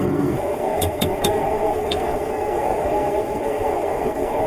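Blacksmith's hammer striking hot steel on an anvil: three quick ringing blows about a second in, one more a second later, and two near the end, over a steady hum.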